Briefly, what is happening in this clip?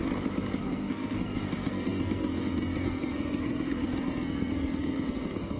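Motorcycle engine running steadily under way.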